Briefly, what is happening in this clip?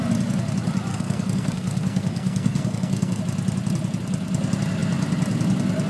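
Quad bike engine running at low revs as it crawls through deep mud, its pitch rising and falling a little with the throttle.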